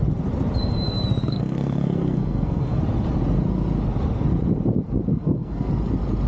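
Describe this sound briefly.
Motorcycle engine running while riding in city traffic, its pitch rising and falling with the throttle, with the noise of surrounding cars.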